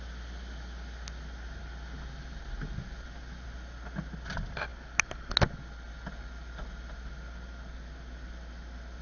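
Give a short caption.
Steady idling engine drone with a faint steady whine, the ground noise of an aircraft parked at the gate.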